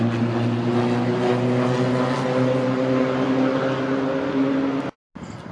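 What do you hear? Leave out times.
A loud, steady engine drone from a passing motor.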